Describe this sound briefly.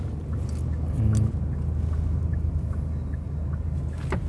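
Steady low engine and road rumble heard inside an SUV's cabin, with scattered light clicks and knocks.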